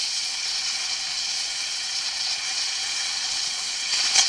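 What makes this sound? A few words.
water spray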